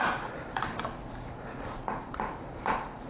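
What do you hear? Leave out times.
Metal hand-tool clicks and taps as a socket wrench snugs down the bolts of a dirt bike's clutch cover in a star pattern, before final torquing. About seven short, sharp clicks come at uneven intervals.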